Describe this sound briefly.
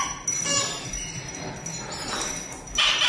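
Free-improvised bowed cello: short squeaky high notes that slide up and down in pitch, animal-like, in clusters with brief gaps.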